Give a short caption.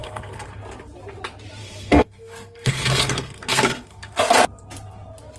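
Fizzy soda poured from an aluminium can into a plastic cup, with a faint hiss of pouring and fizzing.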